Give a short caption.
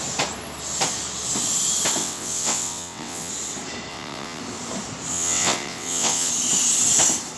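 HST departure.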